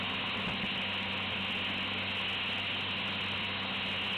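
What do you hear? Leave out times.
Vespa T5's 125 cc two-stroke single-cylinder engine running under load as the scooter climbs a mountain road, its pitch dropping and rising again a few times.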